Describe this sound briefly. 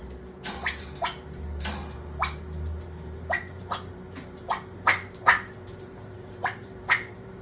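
African grey parrot making short, sharp popping noises, about a dozen at uneven intervals.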